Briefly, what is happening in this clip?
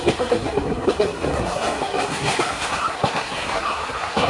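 JNR 185 series electric train running, heard through an open window: rushing noise with wheels clattering over rail joints and points.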